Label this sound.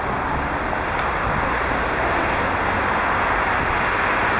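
traffic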